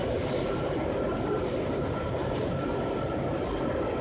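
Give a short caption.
Washington Metro railcar heard from inside the car while the train runs: a steady rumble of wheels and motors on the track.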